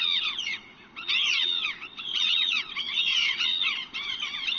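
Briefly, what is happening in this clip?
Birds chirping over a steady background rush.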